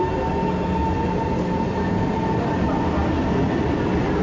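SMRT C151 electric train pulling away from the platform. The traction motor whine climbs steadily in pitch as it accelerates, over the rumble of the moving cars.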